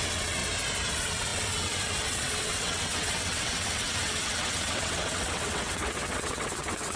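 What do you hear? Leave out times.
Steam lorry driving past close by. Its running noise sweeps down in pitch as it goes by.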